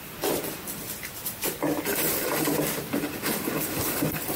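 Soft rustling of shredded paper filler as hands rummage through boxes, with a few light knocks of items being handled.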